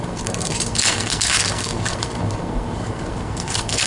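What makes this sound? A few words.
foil wrapper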